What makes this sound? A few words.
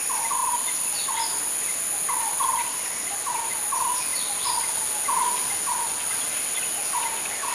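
insects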